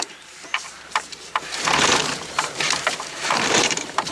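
Inside the cabin of a Peugeot 306 with a snapped cam belt: a few sharp clicks and clunks as it is put into reverse, then from about two seconds in a rumbling rattle as the car jolts.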